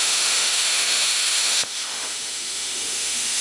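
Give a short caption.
PrimeWeld CUT60 plasma cutter torch cutting quarter-inch steel flat bar at 20 amps on 110 V, with a loud, steady hiss of the plasma arc.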